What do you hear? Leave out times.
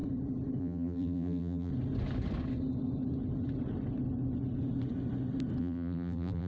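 Car engine and road noise heard from inside the cabin while driving, a steady low drone.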